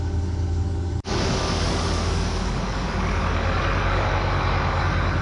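Case IH 2144 combine harvester running steadily, heard as a low, even engine hum. About a second in, the sound cuts abruptly to a louder, rougher rush of engine and machinery noise.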